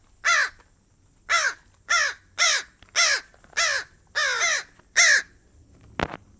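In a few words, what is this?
crow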